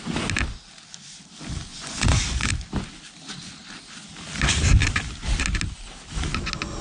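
Rustling of a sleeping bag and blanket being handled and spread over an air mattress in a nylon tent, with soft thumps and crinkles in short bursts every second or two.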